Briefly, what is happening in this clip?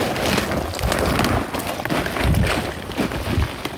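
Hands digging and scooping through wet mud and shallow muddy water, feeling for fish, with irregular squelches and splashes.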